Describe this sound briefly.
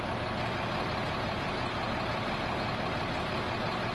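A heavy diesel engine, likely a fire engine, running steadily at idle, giving a loud, even noise.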